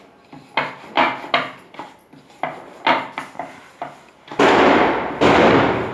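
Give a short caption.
Rolling roti by hand: a wooden rolling pin knocking and clattering against the rolling board and steel plates in a string of sharp knocks.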